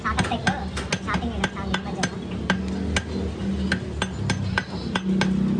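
A chopping knife striking chicken meat and bone on a wooden log chopping block: a run of sharp, uneven chops, about two or three a second.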